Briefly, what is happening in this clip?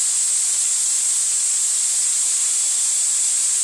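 Electric drill clamped in a bench vise, running steadily at high speed and spinning a small-block V8 engine valve that is being cleaned of carbon: a loud, even hiss with a high whine.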